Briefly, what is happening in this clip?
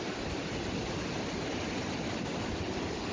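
Floodwater rushing and churning in a river swollen by typhoon rain: a steady, deep, loud rush of water.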